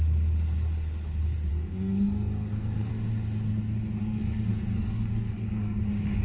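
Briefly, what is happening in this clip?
A 1989 Seaswirl Tahoe under way at speed: a steady low engine drone with rushing water and wind.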